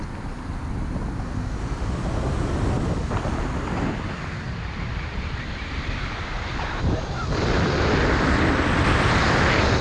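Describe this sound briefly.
Wind buffeting the microphone of a camera on a moving vehicle, a dense low rumble with road noise and no distinct tones.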